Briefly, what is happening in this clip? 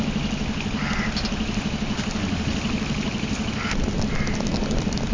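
A steady low mechanical hum, like an idling engine, runs throughout, with scattered small crackles and clicks from the open wood fire burning under the iron pan.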